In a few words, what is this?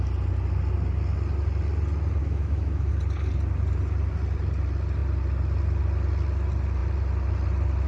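tractor engine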